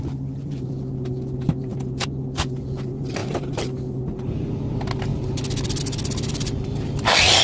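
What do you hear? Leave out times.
Random orbital sander running on a plexiglass (acrylic) sheet.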